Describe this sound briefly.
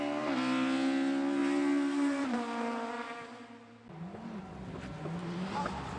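Rally car engines, Ford Escort Mk2s among them, revving hard as the cars drive past one after another.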